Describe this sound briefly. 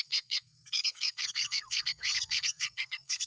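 Yellow-vented bulbul fledglings begging.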